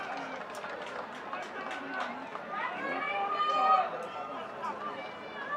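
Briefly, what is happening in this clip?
Rugby players shouting and calling to one another across an open field.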